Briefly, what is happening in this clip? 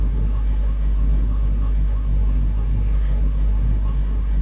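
Steady electrical mains hum on the recording: a constant low buzz made of a stack of steady tones.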